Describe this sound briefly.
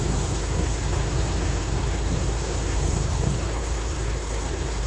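Honda gasoline engine of a Mister Sawmill Model 26 portable bandsaw mill running steadily as the band blade cuts through hard, three-year-old red oak, with two brief dips in the sound.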